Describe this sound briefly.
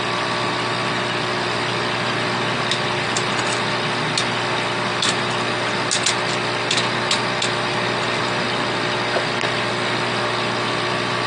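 Steady mechanical hum of aquarium equipment.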